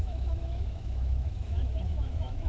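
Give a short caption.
Harbour background: a steady low rumble under faint, distant voices of people talking.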